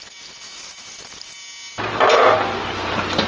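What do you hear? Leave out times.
Clunks and metallic rattles from handling a sliding compound mitre saw as it is moved and set in place.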